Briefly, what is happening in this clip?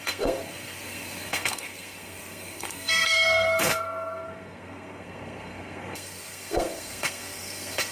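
Oxy-fuel gas cutting torch cutting steel plate: a steady hiss from the cutting-oxygen jet.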